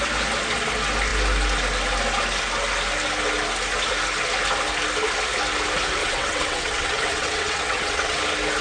The stream runs out of this pond into an underground pipe that takes it beneath the town to the river Vltava. The water flow resonates in the pipe giving this pitched metallic quality. Individual car can be heard passing by on the road nearby.
Praha, Česko, 6 April